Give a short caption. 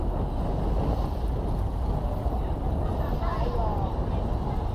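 Dense city street traffic heard from among the vehicles: trucks, vans and taxis running close by, a steady loud din with no single sound standing out.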